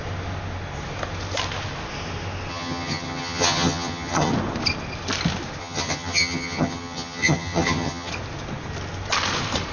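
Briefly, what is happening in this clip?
Badminton rally.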